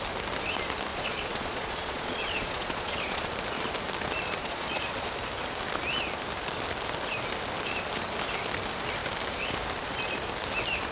Soundscapes > Nature
Light rain falls at the edge of a meadow surrounded by forest. Morning birds call, robins, sparrows, varied thrush, ruffed grouse and others.
wet, birds, weather, field-recording